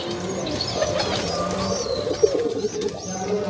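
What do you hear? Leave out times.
Fantail pigeons cooing, many overlapping coos from the displaying birds, with high bird chirping over them.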